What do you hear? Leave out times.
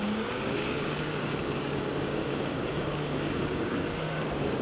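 Buzz of a Bixler-type foam RC plane's electric motor and propeller, heard from the onboard camera with wind rushing past.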